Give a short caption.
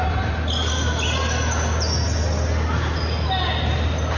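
Sounds of a basketball game on a hardwood gym floor: sneakers squeaking in short high chirps, the ball bouncing, and voices echoing around the hall over a steady low hum.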